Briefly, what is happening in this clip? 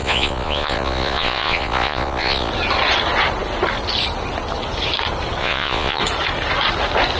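Irregular rustling, scraping and light knocks of a black plastic nursery pot being handled and worked off a plant's root ball, with a few shuffling steps on wood-chip mulch.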